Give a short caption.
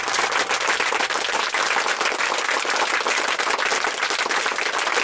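Crowd applauding: dense, continuous clapping of many hands at a steady level.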